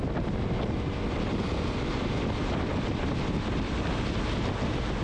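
Wind buffeting the microphone of a Yamaha XMAX scooter riding at steady road speed, with the scooter's running noise underneath. The rush stays even and low, with no changes.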